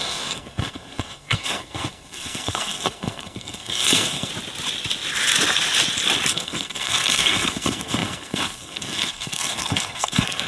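A steady hiss stops about half a second in. After it come footsteps crunching in deep snow, with scattered crackles and knocks and one sharp crack about one and a half seconds in.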